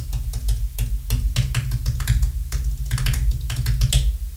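Typing on a computer keyboard: a quick, uneven run of key clicks over a low rumble, stopping shortly before the end.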